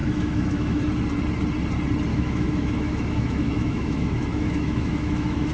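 Flatbed truck engine idling, heard from inside the cab: a steady low rumble with a constant hum.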